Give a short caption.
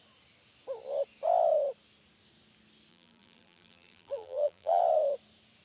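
Spotted dove (tekukur) cooing: a phrase of two or three notes.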